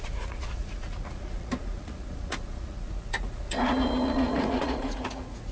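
A few sharp clicks of cutting plates being handled, then an electric die-cutting machine running for under two seconds with a steady motor hum as it presses the die and card through.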